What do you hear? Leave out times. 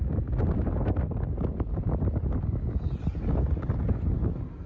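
Wind buffeting the microphone over the road noise of a moving vehicle.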